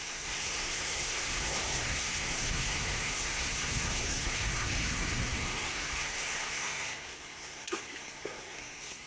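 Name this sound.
wind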